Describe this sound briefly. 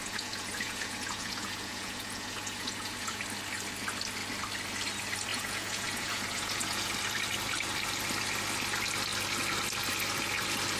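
Water jets of a terrarium rain system spraying and splashing onto leaves and glass.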